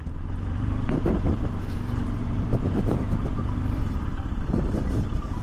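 Bajaj Pulsar RS200's single-cylinder engine running as the motorcycle rides slowly, heard from the rider's seat. A few brief sharper sounds stand out over it about one and three seconds in.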